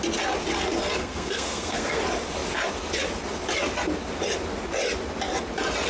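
Metal spoon stirring and scraping through a large metal stockpot of sautéed onions with dried herbs, in irregular strokes about two a second, over a sizzle from the pot.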